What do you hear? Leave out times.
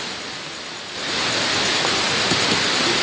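Steady rain falling on bare ground: a continuous hiss with individual drops splatting through it. The sound drops away briefly a few times.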